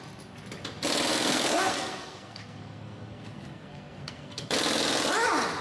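Impact wrench hammering loose the lug nuts of a car wheel in two bursts, about a second in and again near the end. Each starts suddenly and fades as the tool's whine falls in pitch.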